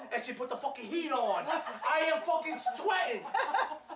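Several people talking and chuckling, with laughing voices sliding down in pitch around the middle.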